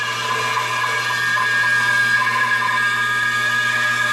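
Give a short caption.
Band saw with a 4 TPI ripping blade running and ripping a thin laminate strip off a wooden board.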